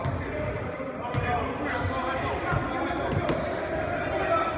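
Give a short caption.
Basketball bouncing on a hardwood gym floor during play, with players' voices calling out, all echoing in a large gymnasium.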